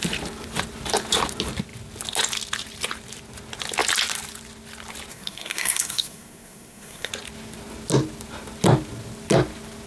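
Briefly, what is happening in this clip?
Very thick, dense slime, made largely of hair conditioner, being stretched, squeezed and pressed by hand: sticky squishing and tearing as it rips apart, with many irregular sharp clicks and small pops.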